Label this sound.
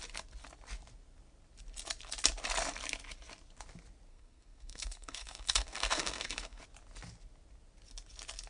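trading cards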